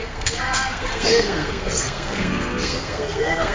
Plaza el Descanso, Valparaíso, Chile - evening ambience
evening ambience at Plaza el Descanso, Valparaíso. At night time, tourists, locals, buskers and jugglers come here to chill and play. The place has its name (descanso means rest, break, recreation) from funeral processions, which used to stop here and have a rest on their way up to the cemetery on the hill
(SD702, DPA4060)
25 November 2015, 21:05